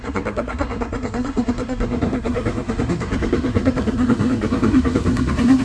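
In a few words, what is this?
steam train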